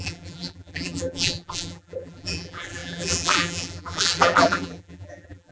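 Sheets of paper rustling faintly as pages are turned over and shuffled, in short scattered bursts, a little louder a few seconds in.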